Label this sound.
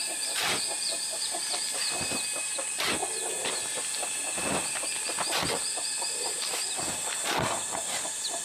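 shovel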